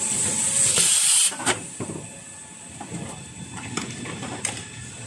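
Toilet paper rewinding machine running, with a loud hiss of air building over the first second and a half and cutting off abruptly, then a few sharp clicks from the mechanism over its steady running.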